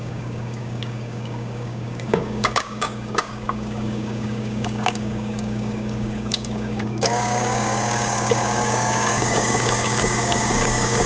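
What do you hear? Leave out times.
KitchenAid Heavy Duty stand mixer with a wire whisk and steel bowl.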